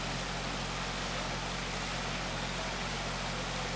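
Swollen, fast-flowing river in flood, rushing with a steady, even noise. A low engine hum runs underneath without change.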